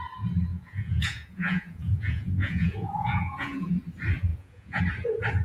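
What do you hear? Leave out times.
Indistinct voices talking in the room, a run of speech that comes through as no clear words.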